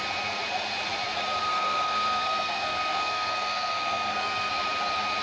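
Electric heat gun running steadily, its fan blowing with a steady thin whine, as it shrinks heat-shrink tubing over a crimped quick disconnect terminal.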